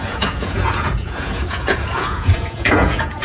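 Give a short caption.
Scattered metallic clunks and scrapes as a compressed rear coil spring, clamped in spring compressors, is worked by hand into its seat under the car.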